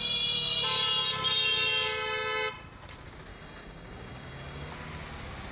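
Vehicle horn blaring for about three seconds, with a second, lower horn tone joining about half a second in; both cut off together. A vehicle engine follows, slowly growing louder.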